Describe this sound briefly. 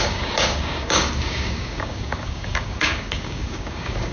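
Scattered sharp clicks and taps at an irregular pace, from hands and a screwdriver working the screws in the plastic bottom cover of a Lenovo Z570 laptop to loosen them.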